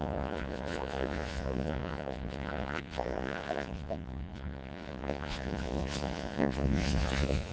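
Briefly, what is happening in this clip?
Footsteps splashing and sloshing through ankle-deep water on a sandy tidal flat, uneven and irregular, with wind buffeting the microphone.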